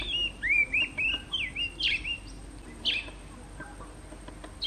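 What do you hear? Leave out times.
Kurrichane thrush singing.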